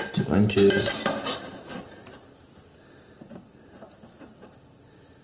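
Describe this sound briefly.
A steel scriber scratching layout lines into the face of an upside-down round metal pan in several short runs of strokes, with a steel rule shifted and clinking on the metal between them.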